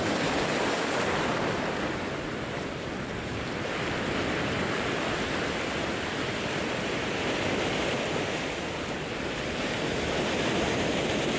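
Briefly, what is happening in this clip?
Ocean waves breaking on a rocky, pebbly shore.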